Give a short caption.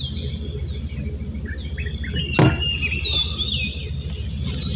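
Steady high trilling of insects.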